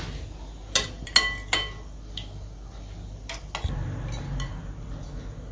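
Kitchen utensils clinking against glass and china dishes: three sharp clinks with a short ring about a second in, then a few lighter taps, over a low steady hum.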